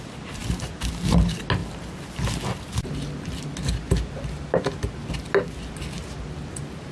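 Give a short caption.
Wooden spoon stirring rice and stir-fried anchovies in a glass bowl: soft scraping and mushing.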